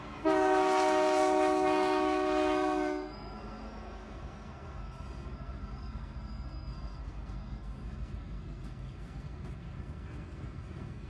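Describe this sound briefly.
Horn of a CN C44-9W diesel freight locomotive sounding a chord of several notes in the long, long, short, long pattern of the level-crossing signal. After the last blast comes the steady low rumble of the locomotives and freight cars rolling past.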